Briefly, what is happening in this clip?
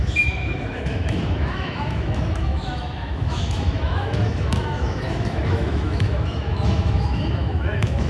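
Volleyball game sounds in a large echoing gym: repeated sharp ball hits and bounces on the hardwood court, with players' voices calling out during play.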